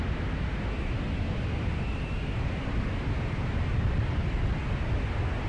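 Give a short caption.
Heavy wind rush on an onboard action-camera microphone, with the 1997 Honda VFR750F's 748 cc V4 engine running underneath as the motorcycle is ridden downhill through bends. The engine note shifts a little with throttle but stays low against the steady wind noise.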